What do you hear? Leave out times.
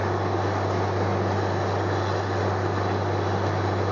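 Truck-mounted borewell drilling rig running while drilling: a constant low engine drone with a dense rushing mechanical noise over it, steady and unchanging in level.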